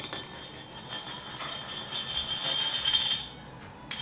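Metal fruit-jar ring (canning jar band) clacking onto a tile floor and spinning on its edge. It makes a steady high metallic ringing rattle that grows louder and then stops suddenly about three and a half seconds in as the ring settles flat.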